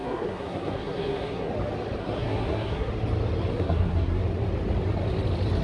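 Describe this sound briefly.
City street noise with passing motor traffic.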